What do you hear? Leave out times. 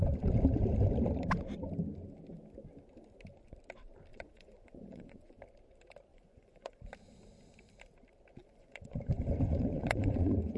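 A scuba diver breathing through a regulator, heard underwater by the camera: a short hiss of inhalation.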